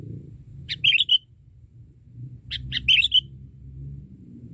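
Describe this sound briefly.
Sooty-headed bulbul calls.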